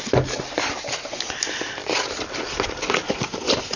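Handling and opening a cardboard mug box: small rustles and clicks of the packaging, with one sharp knock about a third of a second in.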